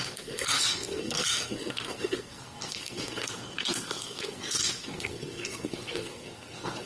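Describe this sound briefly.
A person eating a whole roast chicken by hand: chewing and picking the meat apart, with many scattered short clicks and taps.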